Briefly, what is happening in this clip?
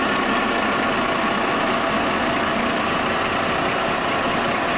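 Turbocharged inboard marine diesel engine running steadily, heard close up in the engine bay.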